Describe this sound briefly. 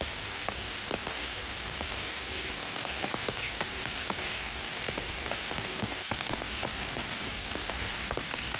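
Steady rain falling.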